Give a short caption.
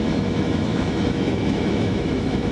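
Inside the cabin of a Boeing 737-800 on its takeoff roll, its CFM56-7B turbofans at takeoff thrust: a steady rush of engine and airflow noise with several steady whining tones.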